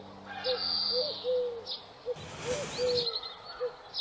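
Birds calling: a run of short, repeated low coos, with thin high chirps among them. A soft rustling noise comes in a little past halfway.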